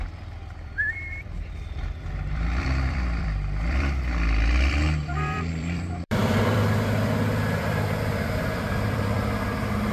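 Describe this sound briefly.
Heavy off-road trial trucks' diesel engines working under load as they climb and crawl through mud, the revs rising and falling.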